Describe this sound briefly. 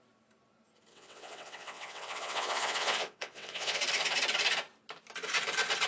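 Hand saw blade cutting through plastic PVC pipe.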